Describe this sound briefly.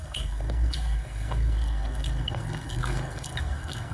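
Close-up chewing and mouth sounds of a person eating rice, dal, fried fish and raw onion by hand, with small clicks throughout.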